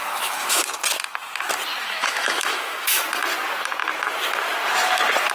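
Steady hiss of rain falling, with a scattered run of sharp clicks and taps starting about half a second in.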